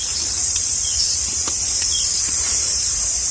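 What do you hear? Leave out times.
Steady high-pitched chirring of insects, with a few faint knocks of dry sticks being handled and laid down.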